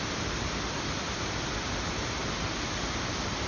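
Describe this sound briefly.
Floodwater pouring down a concrete gravity-dam spillway and churning into the river below: a steady, unbroken rush of water.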